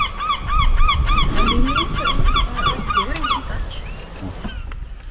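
A bird calling in a fast series of short, arching pitched notes, about three or four a second, that slows to a few single calls and fades near the end. Wind rumbles on the microphone underneath.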